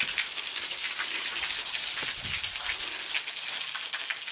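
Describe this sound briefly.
A thin waterfall stream dropping from a sandstone overhang and spattering on the rock below: a steady hiss of splashing water with fine drips throughout.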